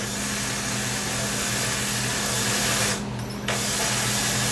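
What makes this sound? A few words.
cordless drill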